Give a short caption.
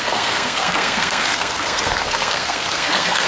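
Water trickling and lapping at the shoreline, a steady watery hiss.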